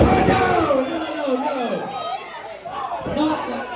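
A wrestler slammed onto the ring mat with a heavy thud at the very start, followed by spectators shouting and chattering in reaction, with another dull thump near the end.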